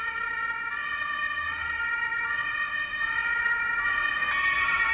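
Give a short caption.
German two-tone emergency vehicle sirens (Martinshorn) alternating between a high and a low note as the vehicles pass.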